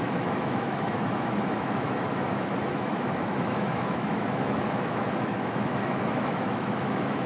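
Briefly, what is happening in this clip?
Steady rush of air streaming over a glider's canopy and fuselage in flight, heard inside the cockpit.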